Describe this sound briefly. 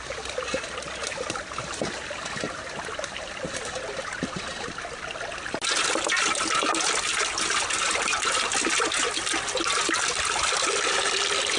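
Shallow stream running and splashing as things are moved and rinsed in the water.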